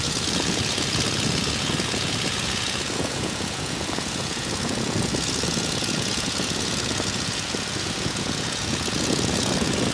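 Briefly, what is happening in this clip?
De Havilland Tiger Moth biplane in cruising flight: steady drone of its four-cylinder inverted inline engine and propeller, mixed with wind rushing through the open cockpit.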